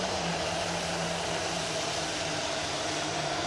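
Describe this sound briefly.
Turbocharged diesel engine of a red International Harvester Limited Pro Stock pulling tractor running flat out under full load as it drags the weight sled.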